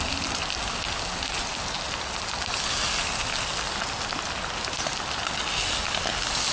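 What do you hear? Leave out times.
Cast-iron Dutch oven of stew sizzling on campfire coals: a steady faint hiss with scattered light crackles and clicks.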